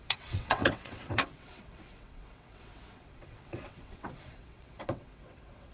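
A quick cluster of sharp clicks and knocks with some rustling about half a second to a second in, then three softer single clicks spread over the following few seconds.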